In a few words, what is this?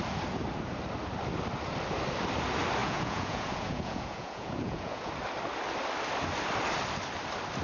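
waves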